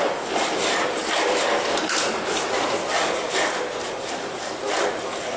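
Small shaking table rocking a stick-built model tower in a strong-earthquake test: irregular rasping and rattling noises, with a sharp click about one and a half seconds in.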